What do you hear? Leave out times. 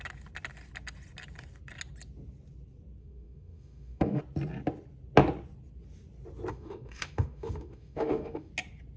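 Gloved hands handling a plastic phone clamp and fitting it onto a gooseneck holder's ball-joint mount: rubbing and scraping with a string of irregular clicks and knocks, three of them sharper than the rest.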